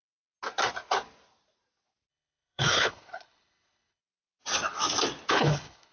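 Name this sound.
handling noise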